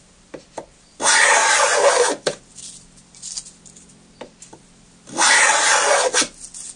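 Small brass thumb plane with a tool-steel blade shaving the edge of a piece of oak: two planing strokes, each a hiss of a little over a second, about four seconds apart. A few light clicks come between the strokes.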